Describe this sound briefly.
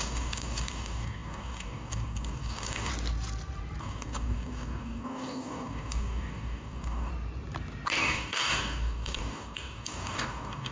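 Clear slime packed with small beads being squeezed and stretched by hand, giving several bursts of crackling and popping clicks with quiet stretches between.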